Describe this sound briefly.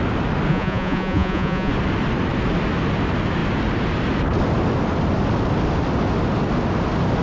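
Steady rush of wind and road noise from an Acura RSX Type-S driving at speed, with its K20Z1 engine not heard as a distinct tone.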